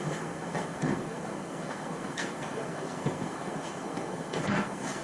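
Thin aluminium sheet panel being pressed and shifted by hand on a plywood buck: scattered light clicks and taps, with a sharper knock about half a second in and the loudest near the end.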